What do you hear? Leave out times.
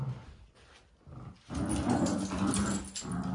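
Cavalier King Charles Spaniels play-growling during a tug-of-war over a plush toy.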